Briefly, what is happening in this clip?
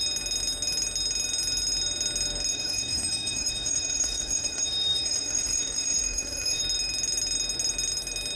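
Mechanical warning bell of a footpath level crossing ringing continuously, signalling that a train is approaching.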